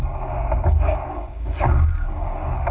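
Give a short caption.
Sweep-rowing shell under way.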